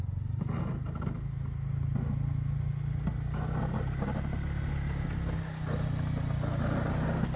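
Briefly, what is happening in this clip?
Single-cylinder engine of a CFMoto CForce 600 ATV running at changing revs as it pushes snow with a front-mounted plow blade, with the blade scraping and clattering through the snow.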